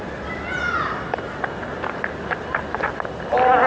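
Cricket stump-microphone sound during a delivery: a brief falling call, then a run of sharp irregular clicks, the loudest about three seconds in as the bat late-cuts the ball, and a voice calling just before the end.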